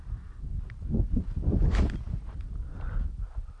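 Footsteps in grass and wind rumbling on a head-mounted camera's microphone, rising to one loud rush about two seconds in: a pilot's spin and throw hand-launching a small discus-launch RC glider.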